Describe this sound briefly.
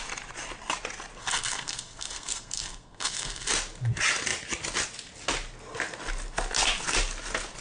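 Foil trading-card pack wrappers of 2022 Bowman Sterling crinkling and tearing open, with a small cardboard box being handled, in irregular crackling strokes throughout.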